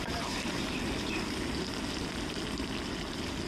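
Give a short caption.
Mutton frying in oil and masala in a large aluminium pot over a gas burner, with a steady sizzle.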